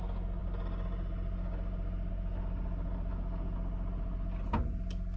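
Motorhome's powered entry step cover sliding back under its electric motor to uncover the steps, over the steady hum of the onboard generator. A sharp click comes about four and a half seconds in.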